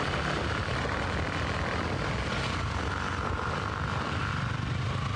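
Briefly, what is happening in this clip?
Motorcycle under way, its engine running steadily beneath a heavy low rumble.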